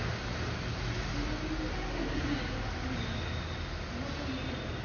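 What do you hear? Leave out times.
Steady low rumble of vehicle traffic with faint, indistinct voices, easing off slightly in the later part.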